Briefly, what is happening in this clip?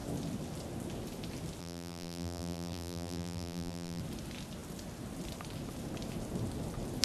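Thunder rumbling on with no break between claps, over steady rain pattering.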